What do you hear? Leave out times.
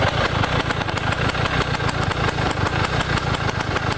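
Yamaha PW80's small single-cylinder two-stroke engine running steadily at idle, freshly rebuilt after a broken piston had locked it up.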